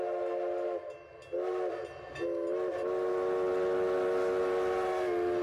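Steam locomotive whistle blowing in steady blasts: one ending about a second in, a short blast, then a long blast held to the end.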